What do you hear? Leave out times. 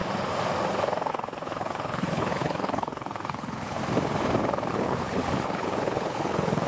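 CH-53E Super Stallion heavy-lift helicopter, its rotors and three turboshaft engines running close by as it hovers low: a steady, dense rotor noise.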